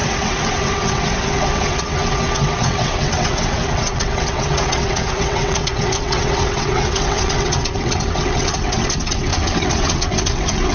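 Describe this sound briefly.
Diamond T flatbed truck's engine idling steadily, with a constant low hum.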